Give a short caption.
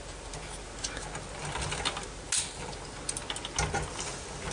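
Scattered small clicks and knocks of plastic and metal parts being handled as a cassette deck's tape mechanism is worked loose from its chassis during disassembly, with a faint low hum underneath.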